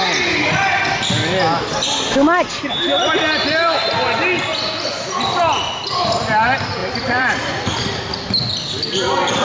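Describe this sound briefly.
Basketball bouncing on a hardwood gym floor as players dribble, with spectators' voices talking and calling out throughout, echoing in a large gym.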